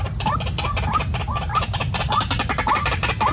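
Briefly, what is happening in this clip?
White-breasted waterhens calling.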